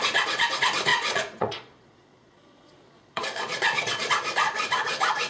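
A small part scraped quickly back and forth along a large flat metal file, a fast rasping of several strokes a second as its face is filed flat. The filing stops about a second in and starts again about two seconds later.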